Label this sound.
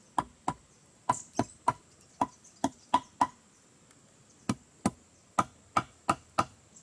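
machete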